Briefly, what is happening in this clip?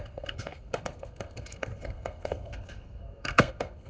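Irregular clicks, taps and knocks of a plastic alarm clock case being taken apart by hand with a screwdriver: screws turning out, plastic parts clicking and snapping as the case is pried open, and pieces set down on a wooden bench.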